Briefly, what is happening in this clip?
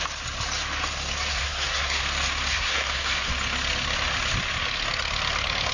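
Vladimir T-28 tractor's T-40 air-cooled diesel engine running steadily under light load while pulling a wheel rake-tedder through hay.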